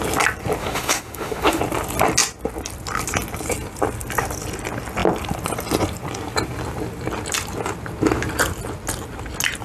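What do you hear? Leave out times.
Close-miked biting and chewing of crispy spicy fried chicken dipped in gravy: irregular crunches of the breaded skin with wet chewing between them.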